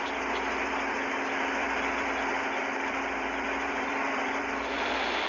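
Motorboat under way: its engine running steadily with a constant hum, over a loud, steady rush of water and wind. The hum fades out near the end.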